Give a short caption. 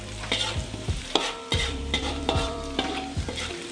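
Metal spatula scraping and clinking against an aluminium wok as sliced shallots and garlic are stir-fried in hot oil, which sizzles.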